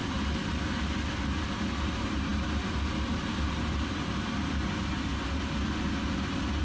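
Steady machine noise from a running kitchen appliance: an even rushing sound with a strong low hum underneath, unchanging throughout.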